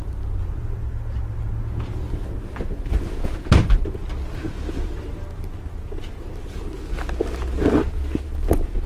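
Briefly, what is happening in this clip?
Footsteps across a travel trailer's floor with handheld camera-handling noise and a low steady rumble.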